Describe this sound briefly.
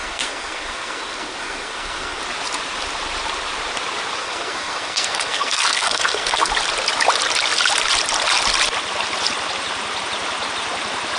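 A shallow stream trickling faintly over rocks.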